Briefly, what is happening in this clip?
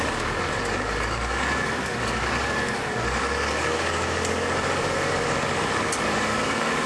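Dodge Ram's turbo-diesel engine with compound turbos, heard inside the cab, running steadily under way while towing a trailer.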